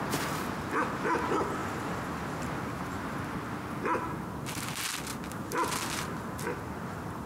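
A dog barking faintly: three quick barks about half a second in, then single barks about three and a half and five and a half seconds in. A brief rustle of leaves and earth comes between the last two.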